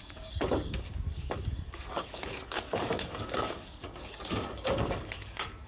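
Irregular scuffing, rustling and knocking of footsteps and movement in dry grass and grit as a dog is led on a rope lead, with a few brief squeaks among them.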